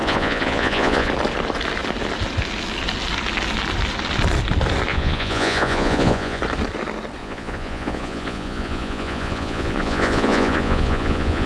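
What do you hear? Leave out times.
Mountain bike on Schwalbe Ice Spiker studded tyres rolling over snow and ice.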